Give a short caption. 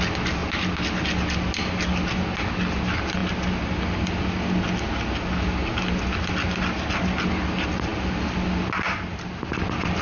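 A spoon stirring gel-and-salt slime in a plastic bowl, clicking and scraping against the bowl over and over, over a steady low hum.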